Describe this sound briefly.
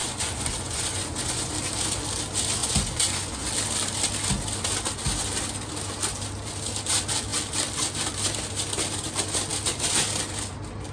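Thin plastic wrapper crinkling and crackling almost without a break as it is tugged and twisted off a head of baby wombok (napa cabbage), with a few dull knocks against a wooden chopping board.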